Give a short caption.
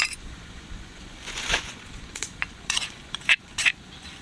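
Metal spoon clinking and scraping against a stone mortar while stirring chili paste.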